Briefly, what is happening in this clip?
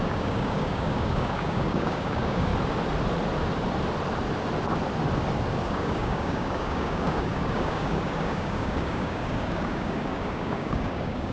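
Steady rushing noise with a few faint ticks scattered through it.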